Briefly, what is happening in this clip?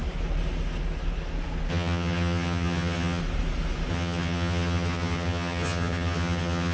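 A steady, loud low engine drone, unchanging throughout, with a few faint clicks.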